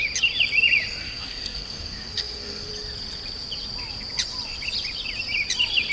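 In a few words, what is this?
birds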